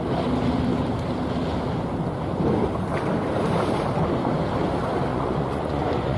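Steady wind buffeting the microphone over the wash of choppy sea, with a faint steady hum for a second or two near the start.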